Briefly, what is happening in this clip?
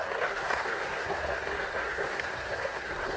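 Shallow creek water running steadily over rocks, with a few brief small splashes.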